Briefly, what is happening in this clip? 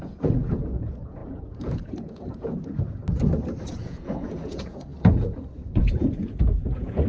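Low rumbling, like wind on the microphone, with irregular thumps and knocks from hands handling fishing line, reel and jig on a small boat.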